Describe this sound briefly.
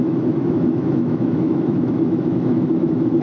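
Steady cabin drone of a Boeing 767-400ER climbing, heard inside the cabin at a window seat: engine and airflow noise from its General Electric CF6-80C2 turbofans.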